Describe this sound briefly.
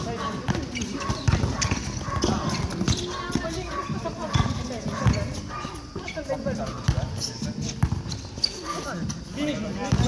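Basketball bouncing and being dribbled on a hard court during a game: repeated sharp bounces throughout, with players' voices calling out.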